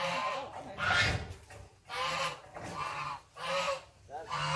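Domestic geese honking over and over, in a run of loud separate calls about one to two a second.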